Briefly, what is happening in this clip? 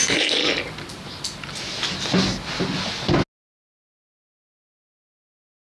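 A plastic Lego car being handled and moved about on a wooden tabletop.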